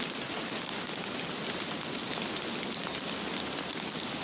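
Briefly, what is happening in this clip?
Falling snow pattering on dry grass and branches: a steady soft hiss dotted with many small, scattered ticks.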